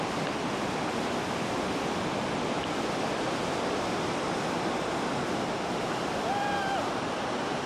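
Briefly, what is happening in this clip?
Ocean surf washing on a beach: a steady rushing hiss.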